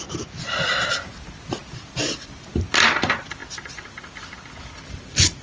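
Graphite pencil sketching on sketchbook paper in short, light scratchy strokes, with one louder knock about two and a half seconds in.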